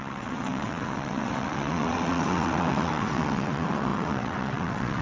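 Road traffic noise, a steady rushing with a faint low hum that swells a little in the middle, as from a vehicle going by on the road.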